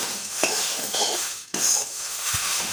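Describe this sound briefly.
Dry whole spices (coriander seeds, cumin, fennel, cloves, cardamom, dried red chillies, bay leaves) being stirred with a metal ladle in a dry kadai, roasting without oil: a continuous rustling of seeds against the pan with frequent scrapes and knocks of the ladle.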